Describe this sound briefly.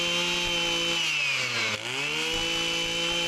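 Echo 315 brush cutter's 31cc two-stroke engine idling.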